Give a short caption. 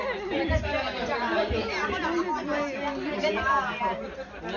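Several people talking over one another in a busy group: overlapping chatter with no single voice standing out.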